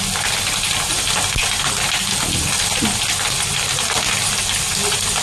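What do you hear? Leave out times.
Hot oil sizzling in a metal kadai as a tempering of garlic cloves, curry leaves, cumin, chana dal and mustard seeds fries, with a metal spoon stirring through it. The sizzle is a steady hiss dotted with frequent crackles and pops.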